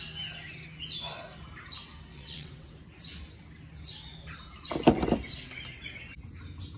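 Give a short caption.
Small birds chirping and twittering, with quick rising and falling whistles and a steady low hum beneath.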